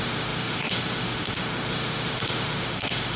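Keys of a TI-84 Plus Silver Edition graphing calculator being pressed one at a time: about eight short plastic clicks at an uneven pace, some in quick pairs, as an expression is typed in.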